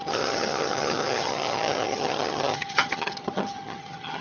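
Gas torch flame hissing steadily on a steel frame, cutting off about three seconds in. Then a few sharp knocks and clicks as metal parts are handled and set down on the bench.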